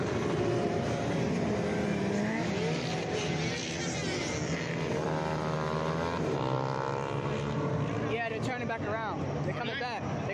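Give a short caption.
Motorcycle and car engines revving as they pass on the street, several overlapping engine notes rising and falling in pitch.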